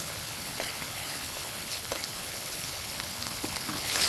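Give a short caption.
Spice paste (onion, garlic and green chili) frying in hot oil in an aluminium kadai, with a metal spatula scraping and clicking against the pan as it is stirred.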